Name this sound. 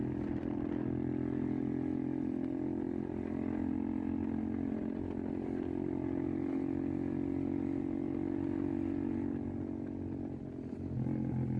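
motorcycle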